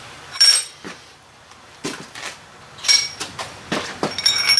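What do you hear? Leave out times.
Metal tools and parts clinking and clanking as they are handled and set down on a milling machine's steel table, in sharp separate knocks with a short metallic ring.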